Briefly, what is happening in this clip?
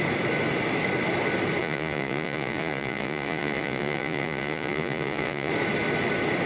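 Steady in-flight cabin noise of a Ryanair Boeing 737-800: the drone of its CFM56 turbofan engines and the rush of airflow.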